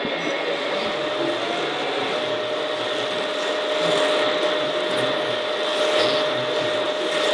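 Small electric motors of radio-controlled construction models running with a steady whine: one tone edges up in pitch about half a second in and then holds, over a steady mechanical hum.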